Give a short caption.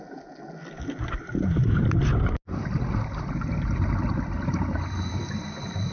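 A scuba diver's regulator breathing underwater.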